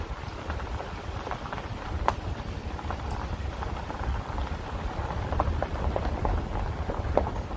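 Ford F-150 pickup driving on a dirt and gravel road: a steady low rumble with many scattered crackles and ticks from gravel under the tyres.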